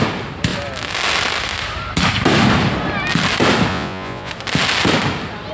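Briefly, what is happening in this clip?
Fireworks display.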